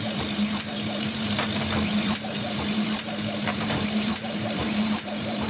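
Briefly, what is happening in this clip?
CO2 laser engraver running a focus test at full power: the machine's steady hum.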